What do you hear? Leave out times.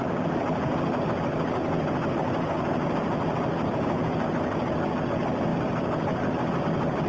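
Bell JetRanger helicopter in steady flight, heard from inside the cabin: the turbine engine and rotors run as a loud, even noise with a few faint steady hum tones under it.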